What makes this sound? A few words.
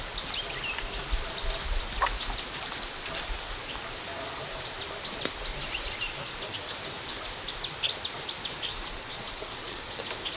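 insect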